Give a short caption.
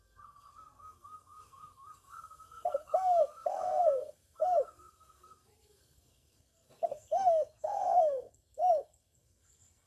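Spotted dove cooing.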